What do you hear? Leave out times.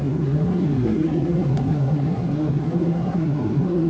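Airliner's jet engines and the rush of air, heard inside the passenger cabin as a steady low drone during the climb after takeoff.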